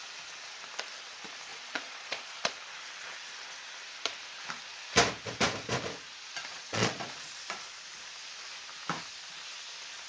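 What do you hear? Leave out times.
Chicken strips and sliced mushrooms sizzling in a non-stick frying pan, with a spatula knocking and scraping against the pan as it stirs.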